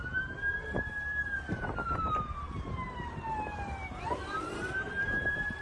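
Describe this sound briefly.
Emergency vehicle siren wailing. Each cycle rises quickly, holds.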